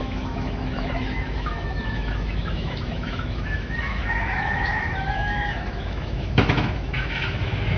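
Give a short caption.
Farmyard chickens: a rooster crowing several drawn-out calls and clucking.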